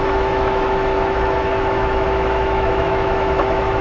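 Steady hum and hiss from the electrical cabinet of a powered-on Doosan CNC lathe, with two constant tones, one low and one higher, over cooling-fan noise. The machine is left running during the turret servo battery change.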